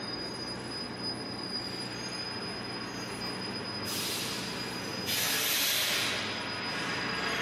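Doosan forklift running with a steady low engine hum and a thin, high-pitched squeal over it. Two loud bursts of hissing noise break in about four and five seconds in, the second one the loudest.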